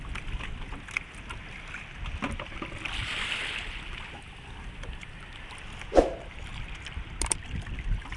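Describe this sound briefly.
Small wooden outrigger boat moving through shallow water with its engine off: wind rumble on the microphone, water sloshing and knocks against the hull.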